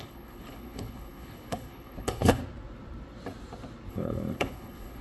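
Hand screwdriver driving small screws that hold a TV power supply board to the metal chassis: scattered clicks and scrapes of the tip and screw, the loudest about two seconds in.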